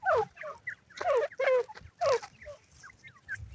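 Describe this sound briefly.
Young grey francolins peeping: many short, falling calls, singly and in quick little runs, at irregular intervals.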